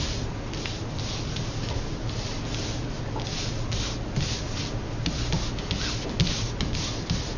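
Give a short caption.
Square cardboard game cards being slid about on a cloth-covered table by several hands at once.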